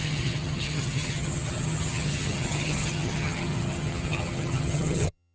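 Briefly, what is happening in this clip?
Street ambience: a steady low rumble of road traffic with a steady high hiss over it and a few faint clicks.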